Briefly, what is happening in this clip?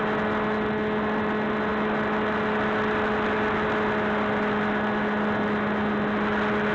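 Radio-controlled fixed-wing model airplane's motor and propeller running at a steady pitch, heard from a camera on board over heavy wind rush.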